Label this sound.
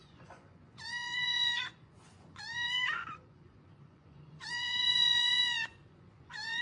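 kitten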